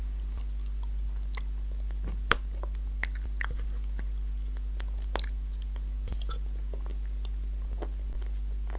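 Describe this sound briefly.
Close-miked chewing and wet mouth clicks of eating an edible clay paste, with scattered short crunches and clicks. A steady low electrical hum lies under it.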